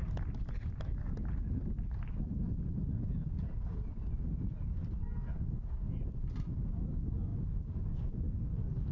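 Wind buffeting an outdoor microphone as a steady low rumble, with scattered light knocks and faint voices in the background.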